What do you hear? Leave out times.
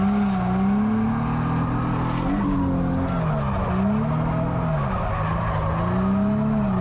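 Infiniti G35's 3.5-litre V6 revving hard through a drift run.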